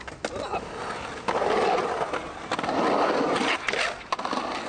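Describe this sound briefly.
Skateboard wheels rolling and carving on rough concrete banks: a gritty rolling roar that swells and fades with each carve, with sharp clicks and knocks from the board.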